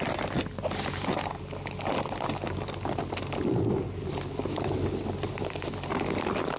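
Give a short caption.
Wet multi-finish plaster being stirred by hand in a plastic tub.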